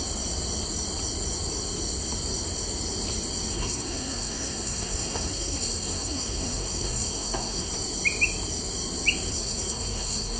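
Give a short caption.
Steady high-pitched insect chorus, crickets trilling without a break.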